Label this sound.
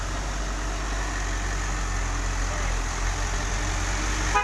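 truck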